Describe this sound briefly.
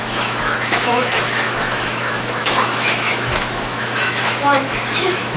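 Indistinct talking in a small room over a steady low hum, with scattered light thumps and knocks.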